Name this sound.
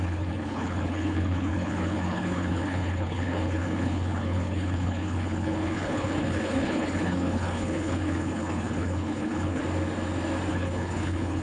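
diesel train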